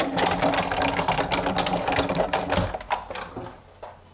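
Hand-cranked die-cutting machine running its stacked plates through, with rapid clicking and clattering that stops about three seconds in, followed by a few light taps.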